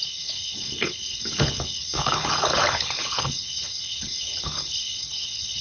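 Night insects, crickets among them, chirring in a steady high chorus, with a few light knocks about one and a half seconds in.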